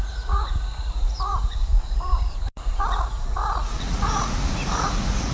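Crows cawing, a run of short caws roughly one to two a second, over a low steady rumble. The sound cuts out for an instant about two and a half seconds in, and the cawing carries on after it.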